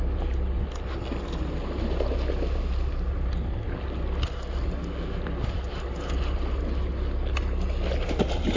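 A boat engine running steadily with wind buffeting the microphone, and scattered light clicks and knocks from a conventional fishing reel being cranked as a hooked fish is reeled in.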